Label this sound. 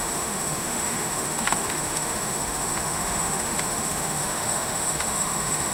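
honey bees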